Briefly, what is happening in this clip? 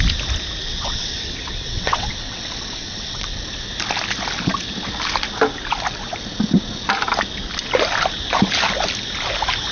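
Shallow muddy paddy water sloshing and splashing in scattered bursts as hands dig and grope through the mud.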